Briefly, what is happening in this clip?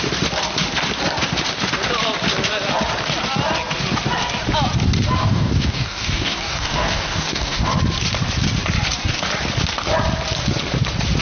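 A horse's hoofbeats on the sand footing of a riding arena as it canters under a rider, with people talking in the background.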